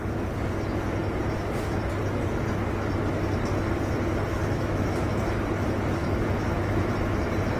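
Steady, loud background noise with a constant low hum, unchanging throughout and with no speech.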